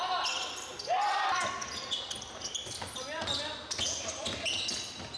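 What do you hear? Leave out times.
Live basketball play on a hardwood court: the ball bouncing, sneakers squeaking in short sharp squeals, and players calling out, all echoing in a large sports hall.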